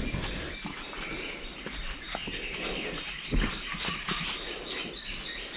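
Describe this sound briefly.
Steady high-pitched drone of forest insects.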